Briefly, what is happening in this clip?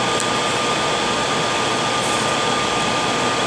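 Steady whir of a small electric fan with a thin, high, constant whine.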